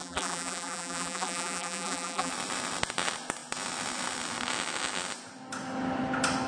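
Electric welding arc crackling and hissing in long bursts that stop and restart a few times, with a steady hum beneath.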